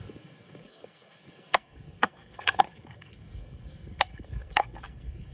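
A block of ice being knocked against wet concrete to break it open, giving a series of about eight sharp knocks and cracks from about two seconds in.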